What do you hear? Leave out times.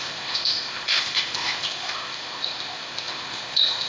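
Breadcrumb-coated onion rings deep-frying in hot oil in a wok: a steady sizzle full of irregular crackles and pops.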